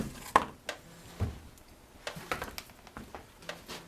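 Polyester aircraft covering fabric crinkling and rustling as a fabric-covered frame is turned over on flattened cardboard, with a few short, light knocks, the sharpest about half a second in.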